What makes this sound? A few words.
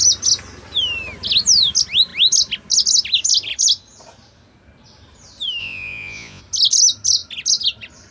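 canary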